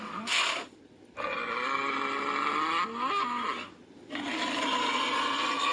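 Bull bellowing, played back from a tablet: the end of one call, a short breathy snort, then two long, drawn-out bellows with a gap between them.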